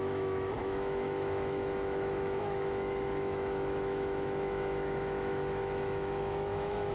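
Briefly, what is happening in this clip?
Race jet boat's engine running hard at high revs, heard from on board.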